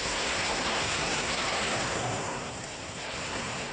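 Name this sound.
ocean waves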